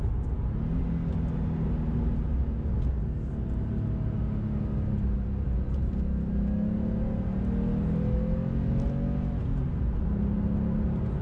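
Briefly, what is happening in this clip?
Porsche 991 Carrera S's 3.8-litre flat-six engine heard from inside the cabin while driving, over a steady low rumble of road noise.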